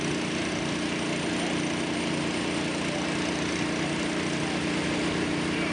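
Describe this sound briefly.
Small gasoline engine of a portable water pump running steadily at an even speed while it pumps water.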